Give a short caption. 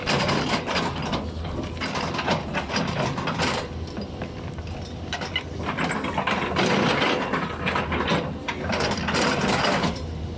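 Caterpillar 320D L tracked excavator's diesel engine running steadily while the bucket digs out tree stumps and roots.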